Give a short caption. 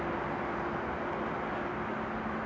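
Kyiv metro E-series trains running past on the track, a continuous noise of wheels on rails.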